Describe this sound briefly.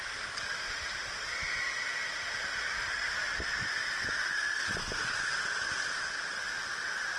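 Water rushing and splashing down a water slide channel as a rider slides through it, a steady wash of water, with a few sharp knocks along the way.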